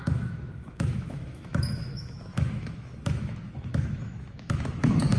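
A basketball being dribbled on a hardwood gym floor: steady bounces about every 0.7 seconds, each echoing briefly in the hall.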